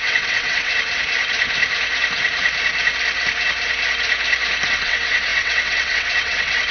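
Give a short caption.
Soundtraxx Tsunami sound decoder playing a diesel locomotive engine sound through an HO scale GP9 model's small speaker, running steadily with a light mechanical rattle.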